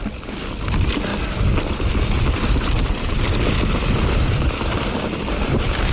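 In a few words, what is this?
mountain bike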